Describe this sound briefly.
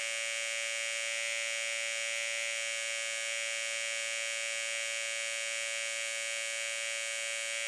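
Electric hair clippers running with a steady buzz, one unbroken hum with many overtones.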